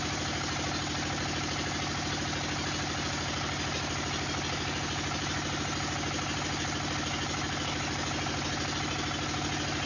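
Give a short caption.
Large band sawmill running with its blade ripping lengthwise through a teak log: a steady, loud mix of motor hum and saw noise.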